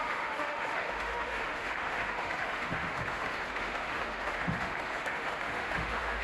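A crowd applauding steadily, a dense patter of many hands clapping.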